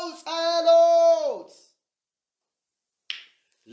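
A voice holding one long drawn-out note for about a second and a half, dropping in pitch as it fades out. Then near silence, broken by a single short, sharp click about three seconds in.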